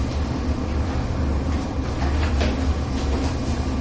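Steady low room hum, with a few faint short scratches of chalk on a blackboard in the first part.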